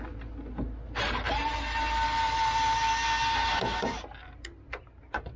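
Cordless drill-driver running for about three seconds at a steady pitch, undoing a fixing screw on a van's rear light cluster, then stopping suddenly; a few light clicks and knocks follow.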